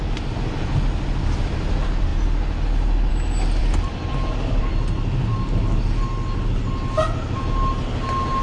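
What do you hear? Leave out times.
Flatbed tow truck's engine running as it manoeuvres, heard from inside the cab.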